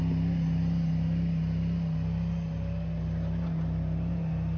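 Off-road vehicle engine held at steady high revs under load during a rope recovery, pulling a stuck Jeep Cherokee out of deep snow.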